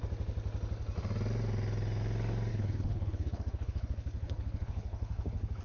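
Motorcycle engine idling with an even pulsing beat, rising briefly in pitch and level about a second in, then settling back to idle.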